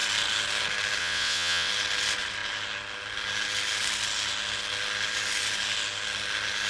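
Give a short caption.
Corded electric razor buzzing steadily as it is run over a man's cheek and jaw, shaving stubble.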